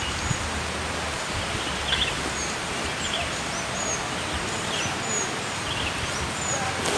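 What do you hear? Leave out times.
Pine-forest ambience with many small birds chirping, short high calls repeating throughout, and a few light knocks from gear being handled.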